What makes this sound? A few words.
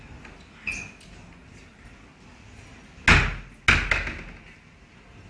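thud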